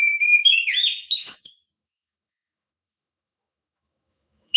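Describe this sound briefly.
Chestnut-capped thrush (anis kembang) singing.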